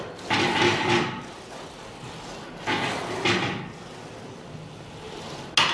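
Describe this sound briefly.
A barbell bench-press set.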